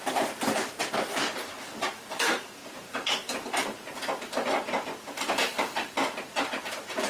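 Scattered light clicks, taps and rustling as a power lead is handled and plugged back into the back of an Epson inkjet printer, with a sharper click about two and a half seconds in.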